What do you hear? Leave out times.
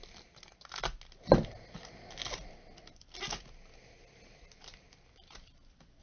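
Foil wrapper of a Bowman Chrome trading-card pack torn open, with crinkling of the foil.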